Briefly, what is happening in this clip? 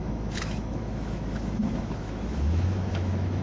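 Vauxhall Monaro's V8 engine and road noise heard from inside the cabin while driving downhill. The engine note steps up and down a few times as the revs change, with two short stretches of louder hiss.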